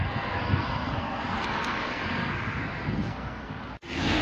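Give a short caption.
Road traffic on a highway: tyre and engine noise of passing vehicles swelling and fading.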